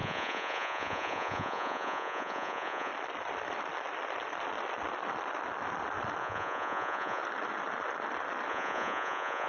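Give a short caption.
Heavy rain pouring steadily onto a rooftop terrace, with close, crackly drop hits on pots, leaves and the flooded floor.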